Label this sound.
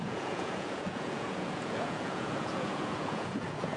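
water and wind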